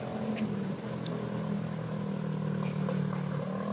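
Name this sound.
engine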